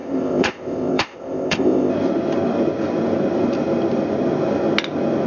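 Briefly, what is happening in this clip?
Hand hammer striking red-hot steel on an anvil.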